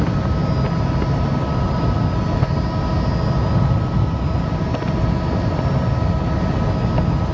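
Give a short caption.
Helicopter in flight heard from on board: a steady, loud drone of rotor and engine, with a few steady high tones running over it.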